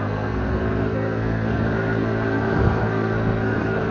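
Motorbike engine running at a steady speed while riding, its hum holding an even pitch over a rush of road and wind noise.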